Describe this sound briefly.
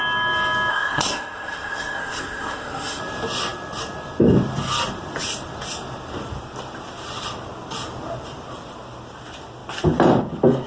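DeWalt miter saw blade spinning down after a cut.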